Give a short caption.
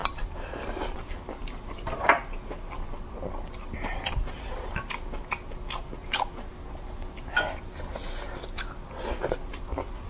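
Close-miked eating of stewed sour cabbage and bone-in meat: a run of wet chewing and biting clicks, with a few soft slurps from the plate and spoon.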